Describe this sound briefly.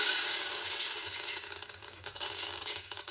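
Popcorn kernels poured from a plastic bag into a metal pot of oil heated to its smoking point, rattling onto the pot's bottom.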